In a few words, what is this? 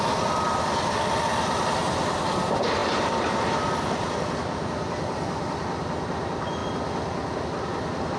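truck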